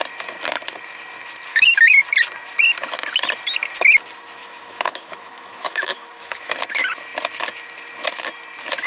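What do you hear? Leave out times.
A bench grommet press and loose brass grommets and washers: a run of sharp, irregular metal clicks and clinks, with brief jingling, as grommets are handled and pressed into canvas one after another.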